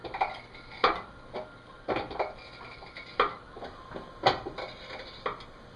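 Hydraulic shop press being hand-pumped to press a front hub bearing assembly together: sharp metallic clicks and knocks from the pump lever and press, roughly one a second.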